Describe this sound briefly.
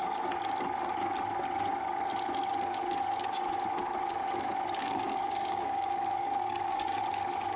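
Twin-shaft shredder running steadily with a constant whine from its drive, its hooked cutter discs crunching and tearing a green stalk fed into them.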